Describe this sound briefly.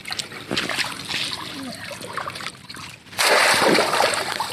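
Shallow water splashing and sloshing as boys wade and push a bamboo polo fish trap down into it, in several separate splashes with quieter water noise between.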